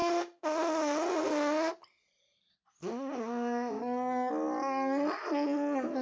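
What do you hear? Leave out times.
A boy imitates a motorcycle with his mouth, forcing air out past his top lip pressed over the bottom one to make a buzzing engine sound.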